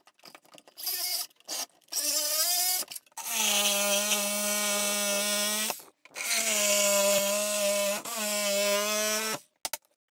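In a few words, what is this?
power saw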